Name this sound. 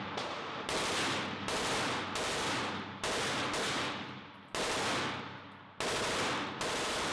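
rifle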